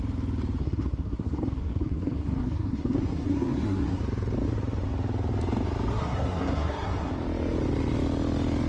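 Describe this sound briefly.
Dual-sport motorcycle engine running under way, heard from the bike itself.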